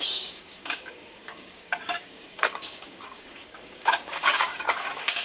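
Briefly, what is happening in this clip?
Steel rebar clinking and scraping against the steel pins of a wooden bending jig as it is bent by hand into stirrups with a bending bar. The clinks come irregularly, with quiet gaps between them.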